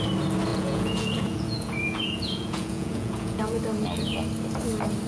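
Paratha cooking on a black tawa, with a metal slotted spatula clicking against the pan a few times over a steady low hum. Short high bird chirps come several times in the first three seconds.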